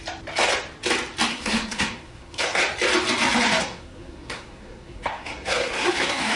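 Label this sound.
adhesive bandage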